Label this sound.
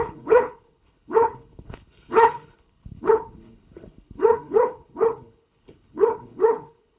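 dog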